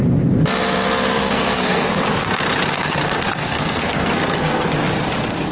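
Van running with road noise inside the cab for a moment, then, after a cut, a vehicle engine outdoors whose pitch rises and falls briefly about half a second in, over a steady rushing noise with a few clicks.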